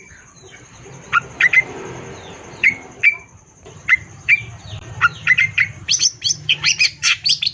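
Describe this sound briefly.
Long-tailed shrike (cendet) singing in full voice: a fast, varied run of sharp chirps, whistles and trills, filled with mimicked calls of other birds.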